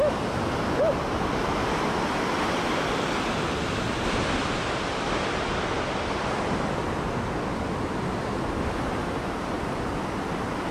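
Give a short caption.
Ocean surf breaking and washing up on a beach: a steady rush of waves and foam.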